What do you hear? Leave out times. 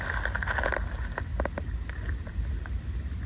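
Crackling and rustling of dry leaf litter over a steady low rumble.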